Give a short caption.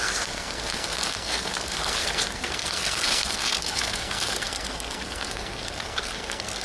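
Aluminium foil crinkling and rustling as a hot, steaming foil packet is pulled open by hand, over a steady crackling hiss.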